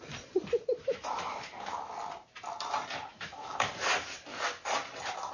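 A dog whimpering: a few short, high whines about half a second in, then softer, restless noises.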